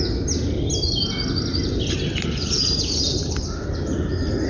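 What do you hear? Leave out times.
Songbirds chirping and singing in a forest, many short calls and trills overlapping throughout.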